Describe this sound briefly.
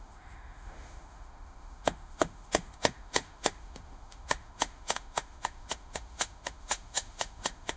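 A wooden baton striking a carved wooden wedge to split a piece of firewood, with sharp wood-on-wood knocks.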